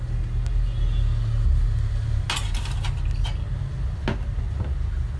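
A few sharp metallic clinks and taps between about two and four seconds in, as the sheet-metal fan and cover of a vacuum cleaner motor are handled and set down, over a steady low rumble.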